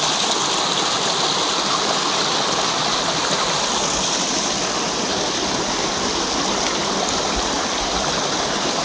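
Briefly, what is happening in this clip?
Shallow mountain stream running over rocks and through small cascades: a steady rush of water.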